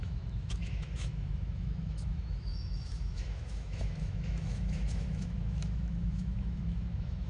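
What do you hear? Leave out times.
Steady low rumble throughout.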